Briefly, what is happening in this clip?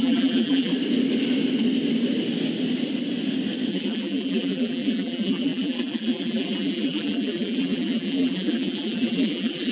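A CSX intermodal train's double-stack container cars rolling steadily past, a continuous rumble of wheels on rail with a few brief sharp high-pitched squeaks or clanks scattered through.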